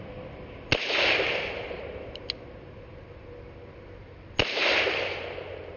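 .38 Special revolver fired twice, the shots about three and a half seconds apart, each followed by about a second of echo, with a faint click about a second and a half after each shot.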